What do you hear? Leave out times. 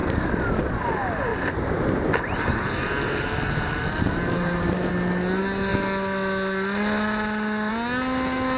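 Motor and propeller of a radio-controlled aircraft heard from its onboard camera.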